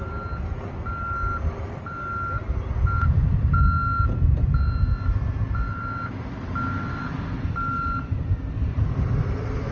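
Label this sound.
reversing alarm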